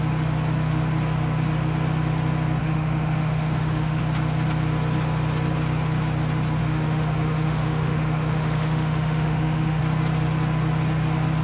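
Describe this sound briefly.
Cast-iron Kohler K341 single-cylinder engine of a 1973 Allis Chalmers 416 garden tractor running steadily at a constant speed, driving the composter attachment.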